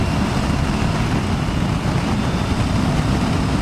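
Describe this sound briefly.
Motorcycle cruising on the open road: steady wind rush and rumble over the microphone, with the engine's hum underneath drifting slightly up and down in pitch as the speed changes.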